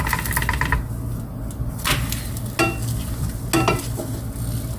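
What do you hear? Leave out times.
A wooden spatula knocking and scraping against a stainless-steel frying pan several times as a crepe is loosened and flipped, over a steady low hum.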